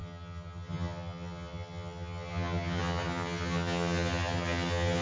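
Custom 6x6 off-road truck's engine revving hard as it climbs a muddy track, its pitch rising about halfway through, over tyres churning and spraying mud.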